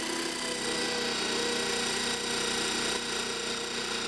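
Cordless impact driver running steadily with a fast hammering rattle, its 6.5 mm carbide arrowhead universal bit grinding into porcelain tile.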